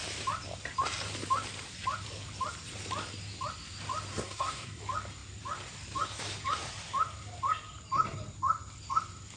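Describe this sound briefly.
White-breasted waterhen calling.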